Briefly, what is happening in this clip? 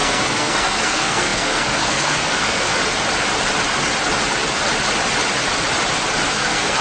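Steady rain falling: an even hiss with no single drops or other sounds standing out.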